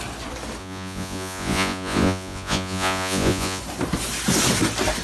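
Cardboard rustling and scraping as a boxed RC boat is pulled out of its cardboard shipping carton, with one sharp thump about two seconds in. Near the middle the box scrapes as it slides onto a wooden table.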